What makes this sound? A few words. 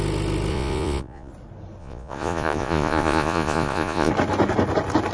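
coffee machine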